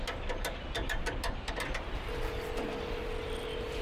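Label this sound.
pay phone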